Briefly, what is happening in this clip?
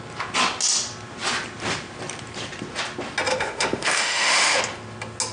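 Hand tools working the bolts of a lawn mower engine's sheet-metal shroud: scattered metal clicks and knocks.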